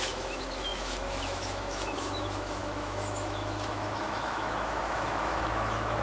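A steady low motor hum, with a few faint bird chirps over it; the hum cuts off abruptly just before the end.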